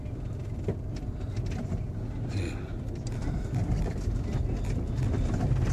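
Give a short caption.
A car or truck driving, heard from inside the cab: a steady low rumble of engine and tyres.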